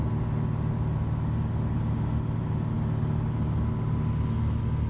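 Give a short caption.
Single-engine Piper Dakota's six-cylinder Lycoming O-540 engine and propeller heard inside the cabin in cruise flight: a loud, steady drone that does not change in pitch or level.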